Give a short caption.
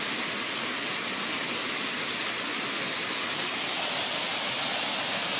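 Steady rush of falling and splashing water from a large garden fountain's tall jets and stone cascade.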